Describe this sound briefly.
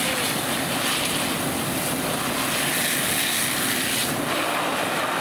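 Fire engine's pump running steadily while a hose stream hisses onto a burning car.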